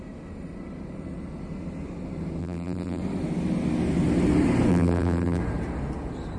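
Long freight train of loaded car-carrier wagons rolling past, a steady rumble of wheels on rail that swells to its loudest about four to five seconds in and then eases.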